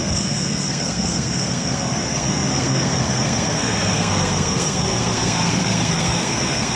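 Insects calling in a steady high drone over a low engine rumble. A quick run of about six faint high chirps comes in the first second or two.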